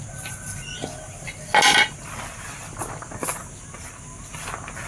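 A short, loud metal clatter about two seconds in, as the boti's curved iron blade is put down. Faint clicks and rustles follow as cut vegetable slices are handled on a woven bamboo tray.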